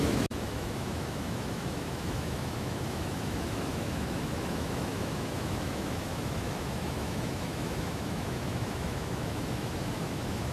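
Steady rushing of Bard Falls' cascade close by, a full even hiss of falling water. It cuts out for an instant about half a second in and again near the end.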